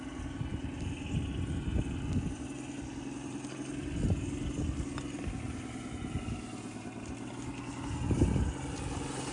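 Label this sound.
RC car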